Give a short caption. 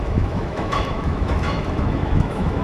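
Railway train sounds.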